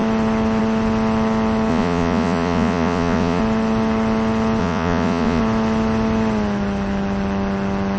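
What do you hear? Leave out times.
RC T-28 Trojan model plane's engine and propeller, heard from a camera on board: the engine note dips.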